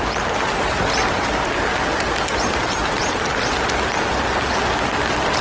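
Footsteps walking along a dirt forest path strewn with dry leaves, a steady pace of about two to three steps a second, over a steady hiss.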